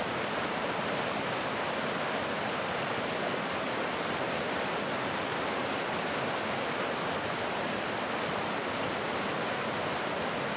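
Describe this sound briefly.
Swift-flowing stream after rain, rushing over and between granite boulders in small whitewater cascades: a steady, unbroken rush of water.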